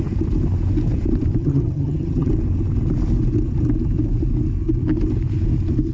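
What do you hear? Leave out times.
Loud, steady low rumble of wind buffeting and trail vibration on the microphone of a GoPro Session mounted on a mountain bike riding a forest trail.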